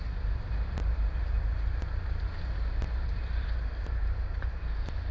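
Steady low outdoor rumble, like road traffic or wind on the microphone, with faint ticks about once a second.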